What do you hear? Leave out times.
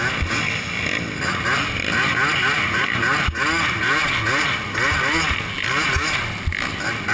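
Youth 90 cc ATV engine heard from the rider's helmet, its pitch rising and falling as it is throttled up and down.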